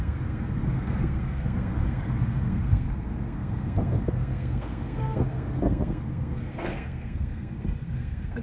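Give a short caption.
Steady low rumble of engine and road noise inside a moving Fiat taxi's cabin.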